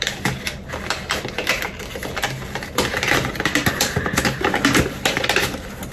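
White paper packaging being pulled open by hand, rustling and crinkling in a quick, irregular run of small crackles that is busiest in the middle.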